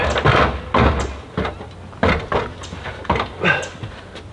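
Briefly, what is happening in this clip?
Irregular wooden knocks and scrapes as a long log beam and a ladder are shifted against a timber post frame.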